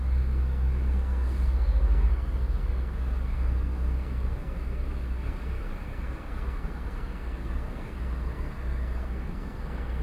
Dongshan Station, Yilan County - In the station platform
In the station platform, Environmental sounds of the station, Station broadcast messages, Train arrived, Binaural recordings, Zoom H4n+ Soundman OKM II
8 November 2013, 10:27